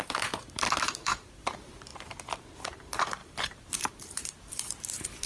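Plastic makeup compacts clicking and clacking against each other, with short rustles, as they are handled and sorted by hand.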